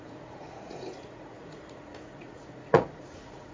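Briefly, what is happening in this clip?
Three short, sharp clicks over a quiet room as a sip of beer is tasted: mouth smacks, and a glass set down on the bar top.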